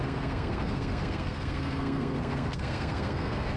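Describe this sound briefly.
Helicopter engine and rotor running steadily, heard from inside the doors-off cabin as a loud, even drone with rushing air.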